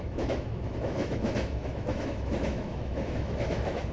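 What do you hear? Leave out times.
LHB passenger coach running at speed, its wheels rumbling on the rails with frequent clicks and clacks over the track, heard from the open doorway of the coach.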